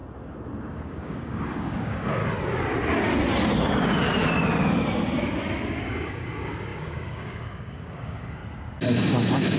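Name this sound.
model jet turbine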